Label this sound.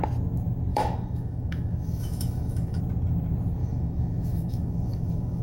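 test tube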